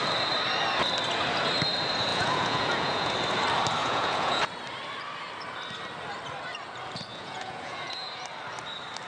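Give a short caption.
Volleyball being played in a large hall: a din of many players' and spectators' voices, with the sharp smacks of the ball being hit.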